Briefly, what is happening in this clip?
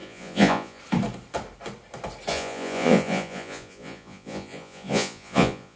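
Large cardboard shipping box being opened by hand.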